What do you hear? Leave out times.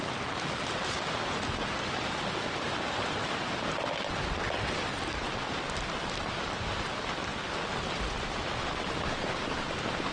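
Heavy rain pouring down steadily. A handful of sharp taps and knocks cut through it.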